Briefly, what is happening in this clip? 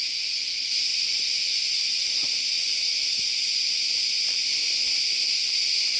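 Loud, steady chorus of forest insects, a high hiss that holds without a break.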